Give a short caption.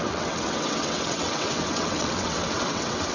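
Sliced onions, capsicum and green chillies sizzling steadily in hot oil in a pan.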